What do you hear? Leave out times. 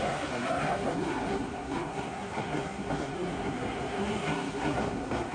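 JR 383 series electric multiple unit pulling out of the platform.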